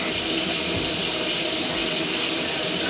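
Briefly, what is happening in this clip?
Water running steadily from a single-lever mixer tap into a ceramic vessel basin and away down its open drain, as a newly plumbed sink is checked for leaks.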